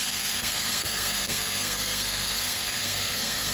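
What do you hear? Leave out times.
Seafood and sliced onion and tomato sizzling steadily in a hot frying pan as they are stirred.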